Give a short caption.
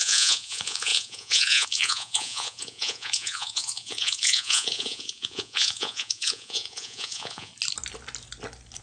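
Close-up crunching and chewing of a crisp fried cheese ball.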